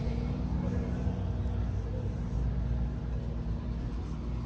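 Car engine running steadily nearby: a low, even rumble with a steady hum.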